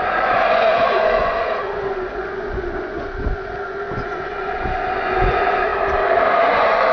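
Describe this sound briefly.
Yucatán black howler monkeys roaring.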